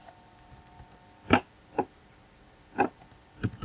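Computer keyboard keystrokes: three separate key clicks about half a second to a second apart, then a quick run of taps near the end as a word is typed, over a faint steady hum.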